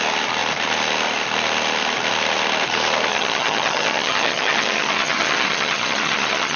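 Two 18-inch DSS Ethos subwoofers on a Taramps 15k amplifier playing bass at very high level, heard as a loud, steady, harsh rattling buzz of the car's body and windshield cowl shaking, with the deep notes themselves barely coming through.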